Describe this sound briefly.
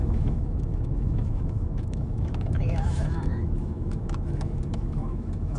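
Road noise inside a moving car's cabin.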